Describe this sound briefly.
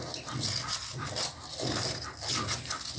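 Newborn pitbull puppies nursing, making wet suckling clicks and small grunts.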